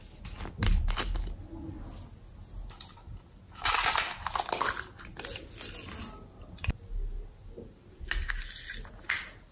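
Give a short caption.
Dry sequins and glitter rattling in small plastic cups and pattering onto slime as they are shaken out, with the cups clicking and knocking now and then, in scattered bursts of crackling.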